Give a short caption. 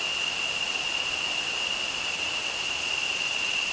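Tropical forest ambience: the steady rushing of a nearby river, with a constant high-pitched drone of insects over it.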